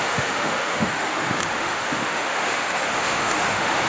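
Steady outdoor background hiss, wind-like, with a faint click about one and a half seconds in.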